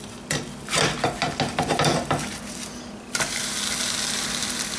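A spatula scrapes and knocks around the edge of a frying pan in a quick run of strokes, loosening a crepe. About three seconds in the crepe is flipped and steady sizzling starts as the uncooked side hits the buttered pan.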